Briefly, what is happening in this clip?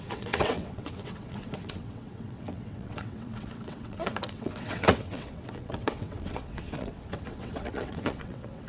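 Cardboard box with a clear plastic window, holding a motorized toy train, being gripped, shifted and lifted: scattered crinkles, taps and clicks of the packaging, with a few louder knocks.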